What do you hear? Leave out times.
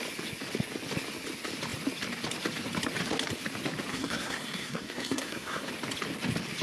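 YT Jeffsy 27 mountain bike riding fast down a dirt and leaf-covered trail: steady tyre and rolling noise with irregular knocks and rattles as it goes over roots and rocks.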